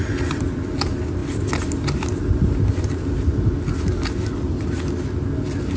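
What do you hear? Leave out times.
Baseball trading cards being handled and flipped through: scattered soft clicks and paper-on-paper slides.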